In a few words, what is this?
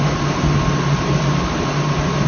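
hum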